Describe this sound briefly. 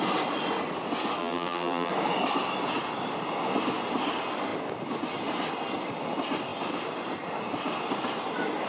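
Container freight train's flat wagons rolling past behind an EF210 electric locomotive: a steady rumble and rattle of wheels on rail.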